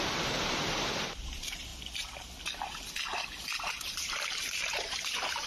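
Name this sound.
river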